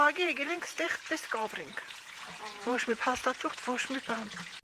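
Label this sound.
woman speaking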